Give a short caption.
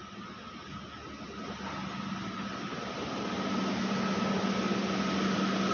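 Steady machinery running in a factory: a broad rush with a low hum and a thin higher whine.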